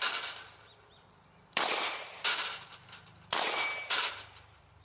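Glock subcompact 9mm pistol shots, four of them about two seconds apart, each followed by the ringing metallic clang of a steel plate target being hit and knocked down.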